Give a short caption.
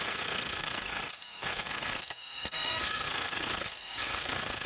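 Powered forging machine running as its dies work a glowing steel axe blank.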